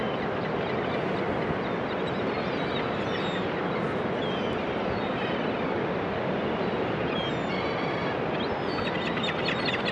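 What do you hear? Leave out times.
Steady wash of Pacific surf on a beach.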